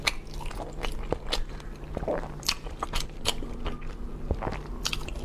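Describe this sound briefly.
Close-miked eating of spicy instant fire noodles.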